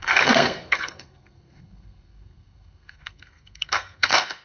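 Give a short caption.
Die-cast toy cars clicking and clattering against each other and the box as they are handled and set down: irregular sharp clicks and short rattles.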